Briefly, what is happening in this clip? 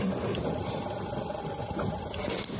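Steam tank locomotive W8 'Freshwater', an A1X Terrier 0-6-0T, hissing steam from its open cylinder drain cocks as it moves slowly.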